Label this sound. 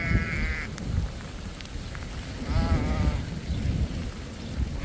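sheep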